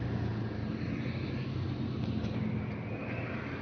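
A motorcycle's engine running steadily while riding in traffic, heard from on board, with a constant low hum and road noise. It starts abruptly just after the beginning.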